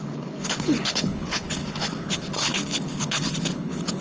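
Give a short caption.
Tennis rally: a quick run of shoe scuffs and squeaks on the court as the player shuffles into position.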